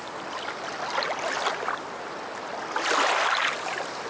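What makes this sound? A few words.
waves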